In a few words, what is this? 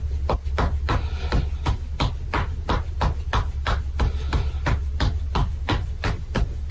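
clicks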